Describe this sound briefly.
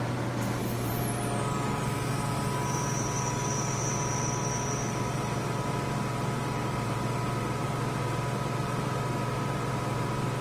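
Sullair oil-flooded rotary screw air compressor (150–200 hp) running steadily: a loud constant drone with a deep hum and two steady whine tones that come in.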